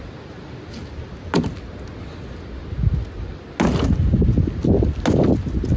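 A claw hammer striking old weathered wooden boards in a pile of barn demolition debris. A few sharp blows land: one about one and a half seconds in, then louder ones in the second half.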